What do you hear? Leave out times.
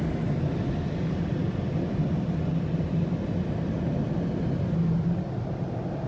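Car wash dryer blowers running, heard from inside the car's cabin as it passes beneath them.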